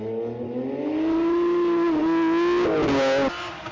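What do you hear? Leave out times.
BMW 3 Series rally car driven hard on a tarmac stage: the engine revs climb through each gear and fall at the shifts and as it lifts for corners.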